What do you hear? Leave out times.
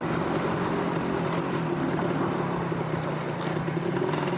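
Yamaha 125Z two-stroke motorcycle being ridden, its engine note under heavy wind rush on the microphone.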